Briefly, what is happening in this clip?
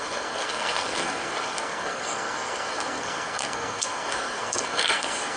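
An insect's steady high-pitched trill over quiet outdoor background, with scattered light clicks.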